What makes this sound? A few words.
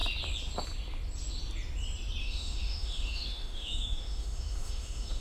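songbird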